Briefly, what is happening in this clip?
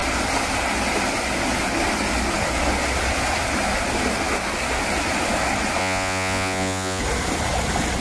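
Steady rush of running water from a small waterfall pouring over a low stone wall into a pool, with the creek running over rocks.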